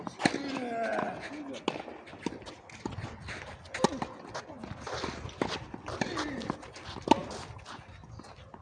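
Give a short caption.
Scattered sharp knocks and shuffling footsteps on a clay tennis court, with people talking at a distance.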